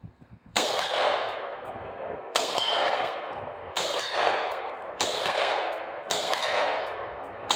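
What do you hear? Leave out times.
Ten rifle shots from a Palmetto State Armory PA-10 semi-automatic .308 fired offhand, each with a ringing decay. The steel plate target at 75 yards clangs on the hits.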